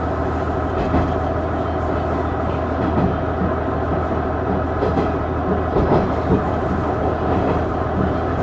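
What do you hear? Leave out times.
Cabin running sound of a KiHa 110 series diesel railcar: the DMF14HZ diesel engine runs steadily under way.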